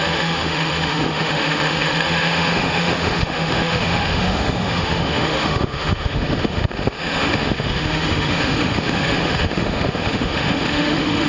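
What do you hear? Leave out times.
Radio-controlled model aircraft engine heard from an onboard camera, running steadily in flight with wind rushing over the microphone.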